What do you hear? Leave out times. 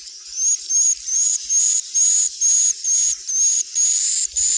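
Swiftlets calling.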